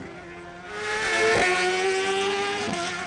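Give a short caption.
Suzuki GSX-R1000 inline-four sportbike engines at full throttle on a drag-strip run. The pitch climbs and drops sharply at each upshift.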